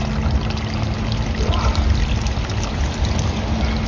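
Backed-up sewage water pouring and trickling out around a loosened PVC cleanout cap as the pressure in a clogged sewer line is let off.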